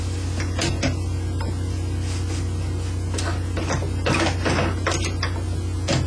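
Quilt fabric being shifted and positioned under a sewing machine's presser foot: soft rustles and light clicks, a few at a time, the loudest near the end, over a steady low hum, with no stitching run.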